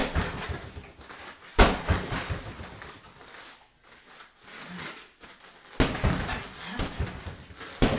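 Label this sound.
punching bag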